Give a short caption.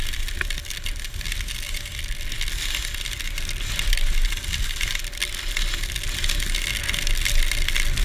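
Wind rumbling on the microphone of a pole-held action camera during a downhill ski run, with the hiss of skis sliding over snow that swells and fades as he turns.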